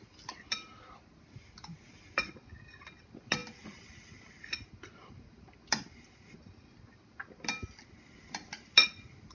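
Irregular light clinks and taps of something small and hard, about one a second. Several ring briefly, and the loudest come near the end.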